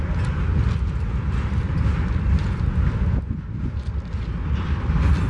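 Several BNSF diesel freight locomotives running as they approach at low speed: a steady low engine rumble.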